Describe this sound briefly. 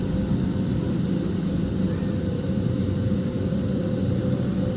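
Steady low hum and rumble with a few held tones, like an engine or machine running without change.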